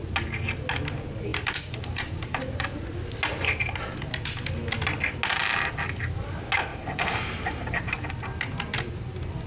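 Typing on a Lenovo ThinkPad laptop keyboard: irregular key clicks and taps, with a few louder clacks a little past halfway.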